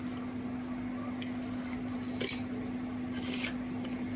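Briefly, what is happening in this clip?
Tweezers and small metal tools clinking and scraping on a workbench in scattered bursts while wires are handled for soldering, over a steady low hum.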